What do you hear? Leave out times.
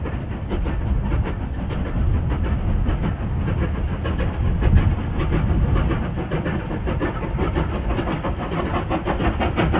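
Steam locomotive hauling a freight train, its exhaust beating steadily and growing louder as it approaches.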